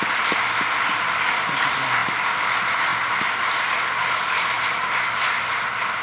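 Crowd applauding steadily, a dense patter of many hands clapping that eases off slightly near the end.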